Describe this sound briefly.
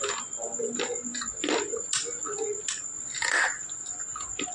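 Slate pencil being bitten and chewed.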